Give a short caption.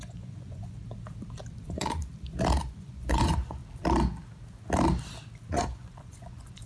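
Dog gnawing on a large bone.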